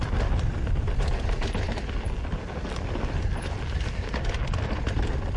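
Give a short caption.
Mountain bike ridden fast down dirt singletrack, heard from a camera on the rider: a heavy rumble of wind on the microphone and tyres on dirt, with frequent sharp clicks and knocks from the bike rattling over bumps.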